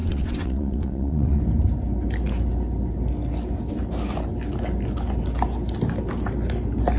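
Soft, irregular crunching and crackling of crisp lettuce leaves over a steady low hum.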